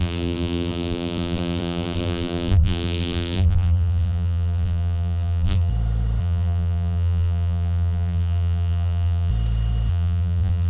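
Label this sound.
pneumatic tamper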